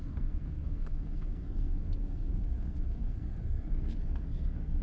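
Vehicle driving along at road speed: a steady low rumble of engine and road noise, heard from inside the cab.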